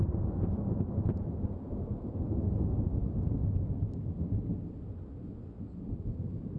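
Thunder rumbling after a lightning flash. It swells just before the start and slowly dies away. A thin, steady high whine sounds above it.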